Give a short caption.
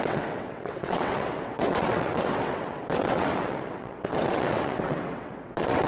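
Consumer firework battery cakes firing.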